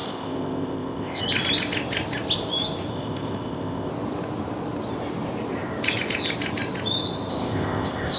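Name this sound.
songbird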